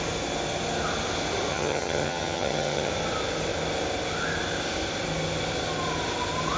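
A steady mechanical hum, with three or four short rising-and-falling bird whistles over it.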